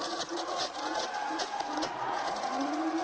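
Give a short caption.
Blendtec blender motor running in short runs, its pitch climbing each time it spins up.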